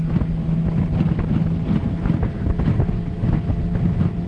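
Small aluminium boat's motor running steadily under way, its low hum easing slightly about one and a half seconds in, with wind buffeting the microphone and short knocks of chop against the hull.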